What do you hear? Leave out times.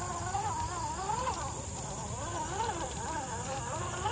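The RC crawler's electric motor and drivetrain whine as it crawls over wet rocks, the pitch rising and falling with the throttle.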